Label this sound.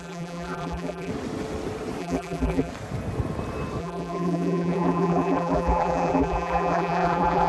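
jet aircraft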